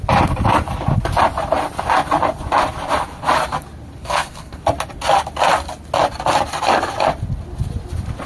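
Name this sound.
scraping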